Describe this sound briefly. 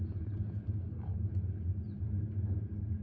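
Gondola lift machinery and cabin running.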